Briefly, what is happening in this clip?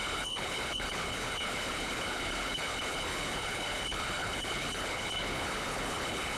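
Experimental noise drone: a dense, steady wall of hiss with several high held tones on top and a few sharp clicks scattered through it, with no beat.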